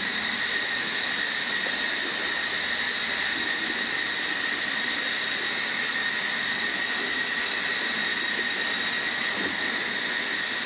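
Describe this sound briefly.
Steady, high-pitched whine of machinery.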